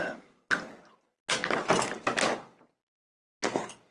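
Foil snack bag of popcorn crinkling in several short bursts as a hand reaches in and pulls popcorn out.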